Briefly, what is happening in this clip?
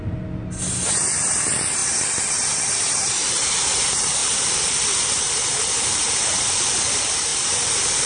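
Compressed air hissing out of a truck tyre's valve stem held open by hand.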